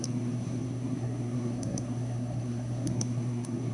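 Computer mouse clicking: a few quiet, sharp clicks, mostly in quick pairs, over a faint steady low hum.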